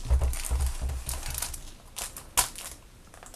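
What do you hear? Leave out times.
Diamond painting canvas under its clear plastic protective film crinkling and rustling in irregular crackles as it is unfolded and smoothed flat by hand.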